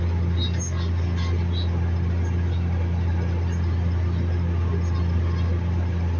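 White 2-135 tractor running steadily under load while pulling a Case IH 8350 mower-conditioner that is cutting hay, heard from inside the cab as an even, low drone.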